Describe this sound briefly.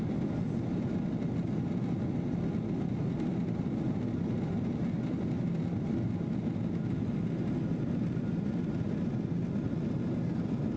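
Steady low roar of a jet airliner in flight, engine and airflow noise heard inside the passenger cabin.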